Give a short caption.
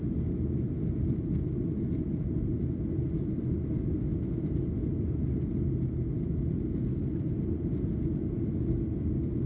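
Steady low rumble inside a Boeing 737-800's cabin in flight: the CFM56-7B turbofan engines and the rush of air past the fuselage, heard from a window seat by the wing.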